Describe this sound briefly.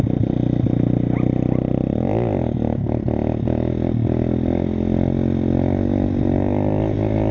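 125 cc pit bike engine revving hard as it is ridden, its pitch climbing under throttle and dropping sharply again and again as the throttle is shut or a gear is changed.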